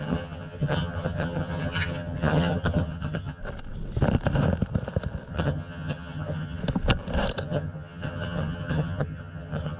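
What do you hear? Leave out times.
Wind buffeting the microphone, with many short clicks and knocks from a stand-up paddleboard and its paddle as the board is launched off the sand into shallow water.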